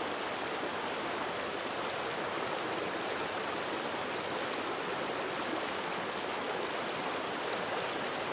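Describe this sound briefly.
River water flowing, a steady even rushing hiss.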